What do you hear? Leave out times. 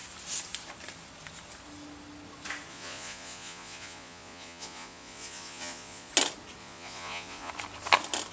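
Clear plastic containers of incense cones being handled: scattered sharp plastic clicks and knocks as the tubs are moved, opened and the cones picked out.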